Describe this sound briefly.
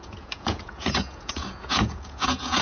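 A roofing tool being worked under a nailed-in, brittle cedar shake shingle to pull it out.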